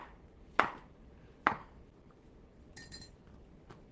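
Kitchen knife slicing through a banana and knocking on a wooden cutting board: three sharp knocks, a little under a second apart. Near the end, a brief light clink of glass.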